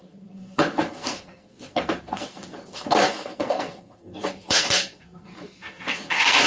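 Hard plastic parts of a Paw Patrol Mighty Pups lookout tower toy knocking and clicking as the tower section is fitted onto its base. Scattered sharp clacks, the loudest about three seconds in, then a longer burst of handling noise near the end.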